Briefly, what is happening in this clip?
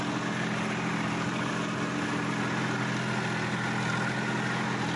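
Sonalika DI-50 RX tractor's diesel engine running steadily under load, heard from the driver's seat as the tractor pulls through deep wet mud.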